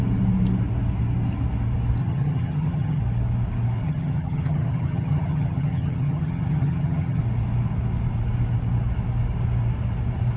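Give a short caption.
A steady low hum that does not change, with a few faint small ticks scattered through it.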